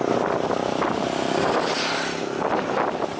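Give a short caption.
Roadside outdoor noise: passing road traffic and wind buffeting the microphone.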